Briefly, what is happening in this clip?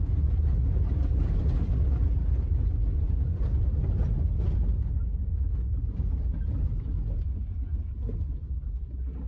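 Cabin noise inside a Toyota Land Cruiser driving on a rough dirt road.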